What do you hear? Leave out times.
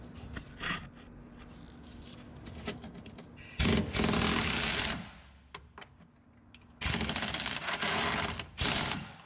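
Craftsman pneumatic impact wrench running a suspension bolt loose.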